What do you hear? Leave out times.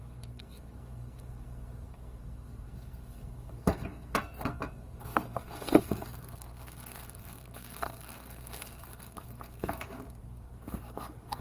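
Cardboard box and packaging being handled and unpacked: scattered knocks, scrapes and crinkling.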